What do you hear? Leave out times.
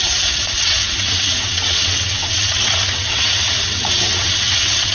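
Stir-fried pancit noodles with shredded vegetables sizzling in a wok while a spatula stirs and tosses them, with a few light scrapes against the pan. A steady low hum runs underneath.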